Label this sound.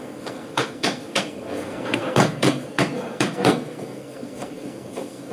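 dough slapping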